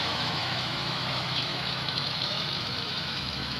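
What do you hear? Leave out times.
Vehicle noise on a wet road.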